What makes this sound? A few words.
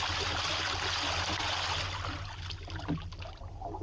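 water splashing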